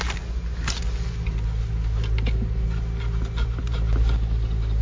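A steady engine drone, a motor running at an even speed, with scattered small clicks and taps over it.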